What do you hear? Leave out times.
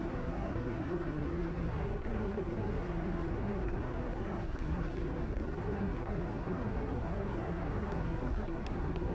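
Honda CBR600RR inline-four engine held wide open in a high gear at over 170 km/h.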